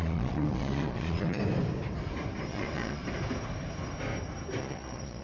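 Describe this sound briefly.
Freight train's container wagons rolling past on the rails in a steady rumble.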